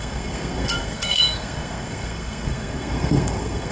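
Light metallic clicks and clinks of a Glock 21's striker assembly being slid out of the steel slide: three quick clicks about a second in, the last the loudest with a short ring. A soft knock from handling the slide follows a little after three seconds.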